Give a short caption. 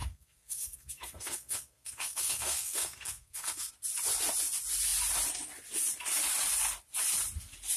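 Irregular rustling and scraping from hands handling parts and a paper towel at the bench.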